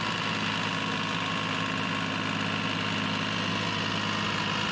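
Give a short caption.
Tractor diesel engine running low and uneven.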